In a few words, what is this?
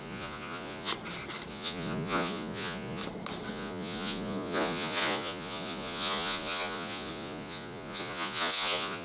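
paper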